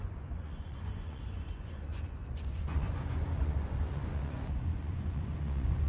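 Low, steady rumble of a motor vehicle running, growing louder from about three seconds in, with a low engine hum near the end.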